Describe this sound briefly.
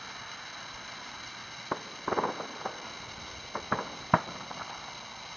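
Distant aerial firework shells bursting: a scatter of sharp bangs and crackles.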